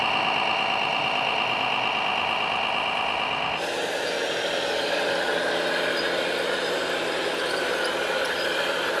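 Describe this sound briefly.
Electric drive motor and gearbox of a radio-controlled model tractor whining steadily as it pulls a cultivator through sand.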